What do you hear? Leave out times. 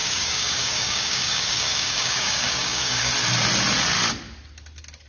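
Battery-powered ratchet running bolts in, in a few stop-start runs.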